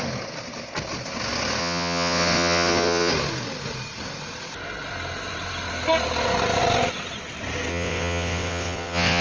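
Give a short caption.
Heavy vehicle engines, a loaded dump truck and a farm tractor, running and revving. The sound is chopped into short clips, so it changes abruptly several times, and one stretch rises and falls in pitch.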